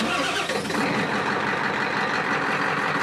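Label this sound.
truck engine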